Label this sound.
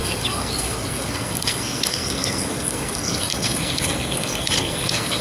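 outdoor ambience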